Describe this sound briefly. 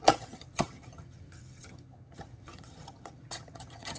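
A shrink-wrapped cardboard trading-card blaster box being cut and torn open: crinkling and ripping of the plastic wrap and cardboard in stretches, with scattered sharp clicks and taps as it is handled.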